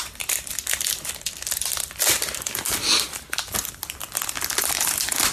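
A basketball card pack's wrapper being torn open and crinkled by hand, with quick crackles and snaps; the loudest rip comes about two seconds in and another sharp one near the end.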